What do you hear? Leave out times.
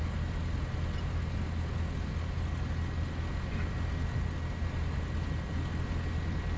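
Socata TB-9 Tampico's four-cylinder Lycoming engine and propeller running steadily at low taxi power, a loud, even drone heard from inside the cabin.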